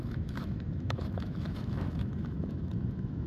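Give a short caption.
Steady low wind rumble on the microphone, with plastic packaging crinkling and light clicks as frozen whole sardines are pulled from their bag.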